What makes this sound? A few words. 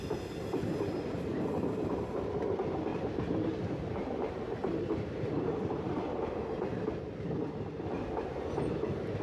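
train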